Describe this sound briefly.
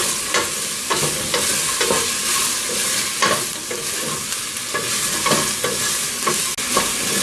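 Beef cubes and chopped onion sizzling in oil in a stainless steel pot, stirred with a wooden spoon that knocks and scrapes against the pot in irregular clicks over a steady frying hiss.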